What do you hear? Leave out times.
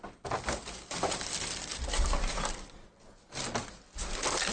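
Foil trading-card pack wrappers crinkling and rustling in hand, in irregular bursts.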